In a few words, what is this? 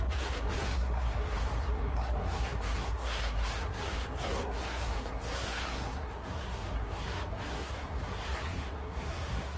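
rubbing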